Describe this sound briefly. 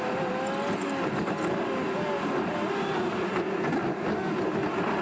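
A car's engine and road noise heard from inside the cabin while driving, steady throughout.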